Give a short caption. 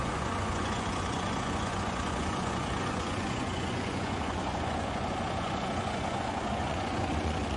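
Rebuilt diesel engine of a Freightliner Columbia semi-truck being started for its first run after a full rebuild.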